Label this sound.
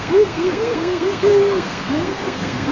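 animal calls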